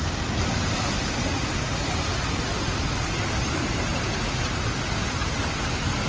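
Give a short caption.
Whitewater of the Rhine Falls rushing steadily and loudly around the boat: a deep, continuous noise with no breaks.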